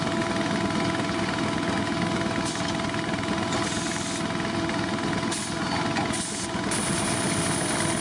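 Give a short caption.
Steam-powered circular sawmill running: a Case steam traction engine driving an old Frick mill by belt, making steady, loud machinery noise.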